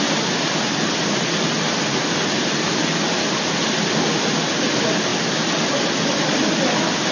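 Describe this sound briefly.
A small waterfall pouring steadily into a plunge pool, an even, unbroken rush of falling water.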